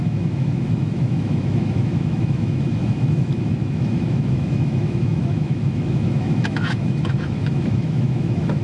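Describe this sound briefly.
Cabin noise of a Boeing 777-300ER in flight, heard from a window seat over the wing: the steady, deep roar of its GE90 engines and the airflow, with a faint steady high whine.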